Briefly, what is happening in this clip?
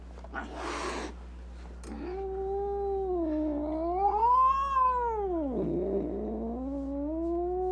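A grumpy cat yowling: long, drawn-out, wavering moans that slide up and down in pitch.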